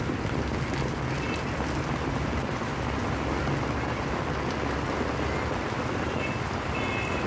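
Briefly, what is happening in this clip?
Heavy rain falling steadily.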